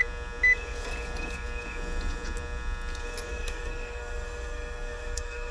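Two short high beeps from a Fieldpiece clamp meter, about half a second apart near the start, as it is set to read the compressor windings' resistance; a steady hum runs underneath.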